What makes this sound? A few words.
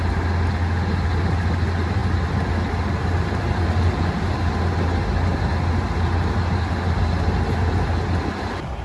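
diesel engine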